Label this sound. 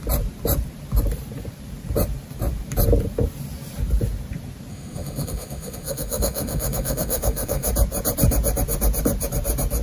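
coloured pencil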